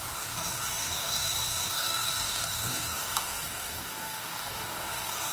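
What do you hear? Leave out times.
Small electric drive motors of an automated model coal loader running with a steady high whine, with a few sharp clicks from its mechanism.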